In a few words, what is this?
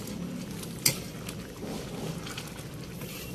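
stirring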